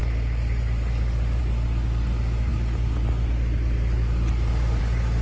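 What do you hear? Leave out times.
Mister Softee ice cream truck's engine idling with a steady low hum, heard up close beside the truck.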